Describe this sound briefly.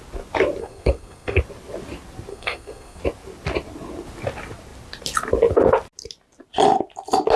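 Close-miked chewing of a small baked pastry, with many short crunchy clicks and wet mouth sounds.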